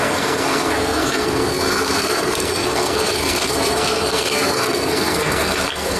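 Small bench drill press running with a steady hum as its bit drills into a wooden knife-handle block, with a few sharp knocks of wooden blocks set down on the floor, one clear one about five and a half seconds in.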